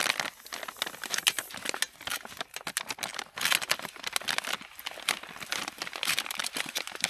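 Foil-laminate self-heating meal pouch crinkling and crackling as it is gripped, pressed and folded shut by hand, in dense irregular bursts.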